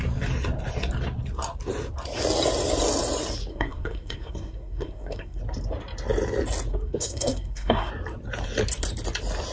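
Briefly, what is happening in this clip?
Metal spoons and forks clinking and scraping against ceramic bowls, many separate clinks, with a few longer slurps of noodle soup in between.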